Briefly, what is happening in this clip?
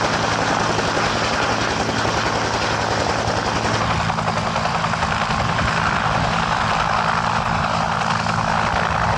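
UH-1 Huey helicopter running on the ground, its turbine and two-bladed main rotor giving a steady, rapid beat.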